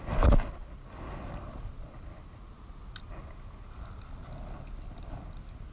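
One sharp knock about half a second in, then quiet handling noise with a faint click near the middle.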